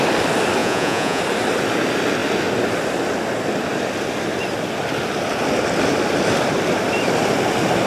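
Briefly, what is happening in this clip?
Ocean surf washing over a low rock shelf: waves breaking and foaming water rushing across the rocks.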